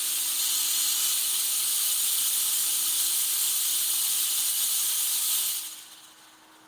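Smoke machine blowing fog through an exhaust duct for a flow test: a loud steady hiss that cuts off about five and a half seconds in.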